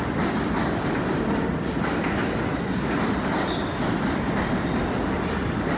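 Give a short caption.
R46 subway cars of a New York F train rolling out of an underground station, a loud, steady rumble with the clickety-clack of wheels over rail joints.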